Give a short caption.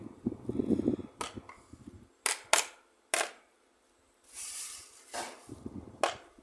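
A series of about eight sharp clicks and knocks, irregularly spaced, from hand work on a booster pump and its fittings.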